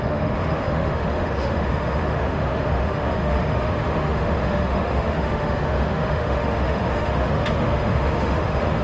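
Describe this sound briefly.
Class 37 diesel locomotive's English Electric V12 engine running steadily as the test train pulls slowly out, with the rumble of the coaches rolling along the track.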